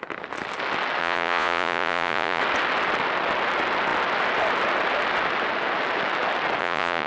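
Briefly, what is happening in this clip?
Fireworks display: a few scattered bangs.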